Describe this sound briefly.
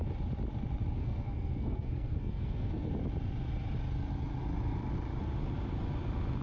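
A motorcycle being ridden along, its engine mixed with a steady rush of road and wind noise.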